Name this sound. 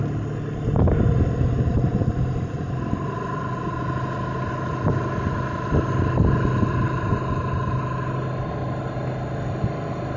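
outboard motor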